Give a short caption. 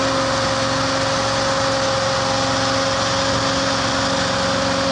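Engine of a Ford Canadian Military Pattern log truck running steadily under load as it climbs a dirt track, its note unchanging, with a steady high tone over it.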